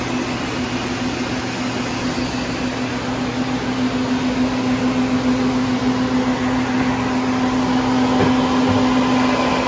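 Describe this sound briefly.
Steady machine hum from a powered-up Citizen M20V CNC Swiss lathe, its motors and cabinet cooling fans running, with a low electrical drone.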